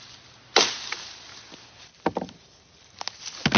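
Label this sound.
wood chopping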